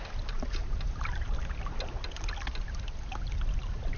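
Small water sounds lapping and trickling against a kayak hull, with scattered light ticks and splashes over a low rumble.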